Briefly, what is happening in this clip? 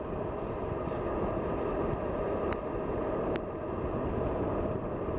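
BMW car being driven on a race track, heard from inside the cabin: a steady drone of engine and tyre noise.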